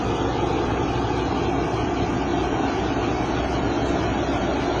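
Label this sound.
tram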